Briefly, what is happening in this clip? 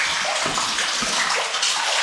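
Cave stream water running and splashing, with scattered footsteps and small knocks on wet rock.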